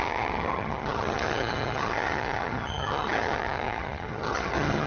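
Several faint knocks roughly a second apart, each echoing in a large hall, with a couple of short high squeaks.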